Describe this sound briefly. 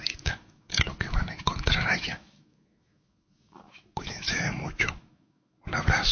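A man whispering close into a microphone, ASMR-style, in about four short phrases separated by pauses.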